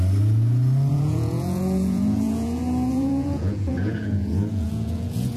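Honda S2000's four-cylinder engine accelerating hard close by, its revs climbing steadily for about four seconds; then the pitch drops and runs on lower.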